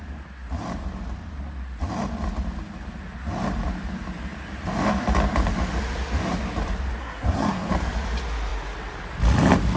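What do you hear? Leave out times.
BMW X5 M50i's twin-turbo V8 revved in repeated throttle blips at a standstill through a dÄHLer four-pipe stainless-steel exhaust. It is fairly subdued with the exhaust flap closed.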